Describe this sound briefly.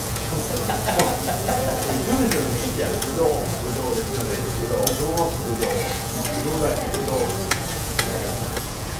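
Fried rice with egg sizzling on a teppanyaki griddle while two metal spatulas chop, scrape and toss it, with frequent sharp clicks of the spatulas striking the hot plate.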